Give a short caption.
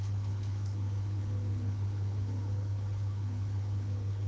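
A steady low machine hum, with scattered clinks and clatters of dishes and cutlery.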